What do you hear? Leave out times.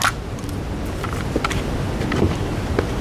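Metal handling clicks as a 12-gauge barrel is fitted onto a break-action shotgun's receiver.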